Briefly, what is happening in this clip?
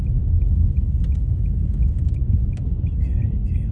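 Inside a car's cabin: low engine rumble with the turn-signal indicator ticking steadily.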